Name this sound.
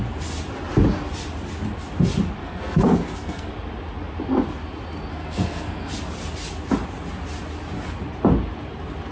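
cordless drill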